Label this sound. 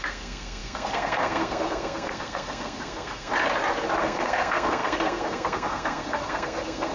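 cat toy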